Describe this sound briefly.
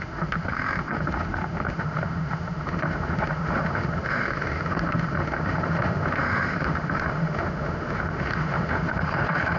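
Road noise and rattling from a bicycle-mounted camera riding over brick and cobblestone paving, with many small knocks.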